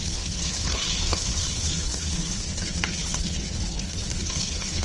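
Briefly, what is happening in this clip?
Fish fillets sizzling in butter in a hot skillet, with a metal spatula scraping and clicking against the pan now and then as the fillets are lifted out.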